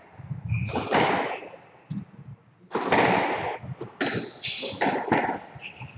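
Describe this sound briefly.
Squash rally.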